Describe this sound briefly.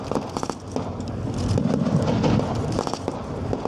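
Small-arms blank gunfire in a mock battle.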